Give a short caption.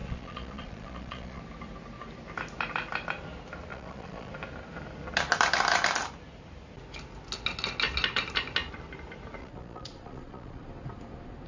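Glass marbles rolling down wooden marble-run tracks, clacking against the wood and clinking against each other in rattling runs.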